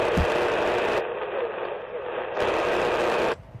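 CB radio speaker hissing with loud static while another station transmits, a voice barely showing under the noise. It fits what the operator later calls a strong carrier with next to no audio. The hiss cuts off suddenly about three and a half seconds in as the transmission ends.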